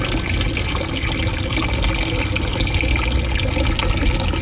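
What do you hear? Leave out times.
Stone wall fountain: a stream of water falling from a lion-head spout into a stone basin, a steady splashing pour.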